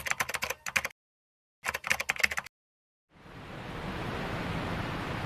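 Two short bursts of rapid typewriter clicking, then a steady rush of falling water fades in about three seconds in.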